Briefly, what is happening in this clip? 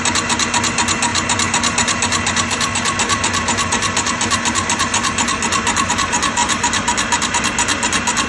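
Manual lathe spinning at 250 RPM while a polished carbide insert takes a facing pass across the rear mounting face of a cast aluminium water pump housing. A steady machine drone with a constant hum throughout.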